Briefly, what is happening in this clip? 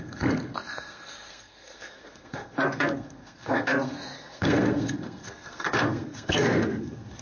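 A run of loud metal clunks and bangs, about ten of them, some ringing briefly, as the hood of a 1985 Chevy C6000 medium-duty truck is unlatched and raised.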